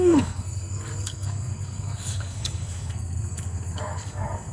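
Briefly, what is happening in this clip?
Outdoor rural ambience: a steady high insect drone over a low steady hum.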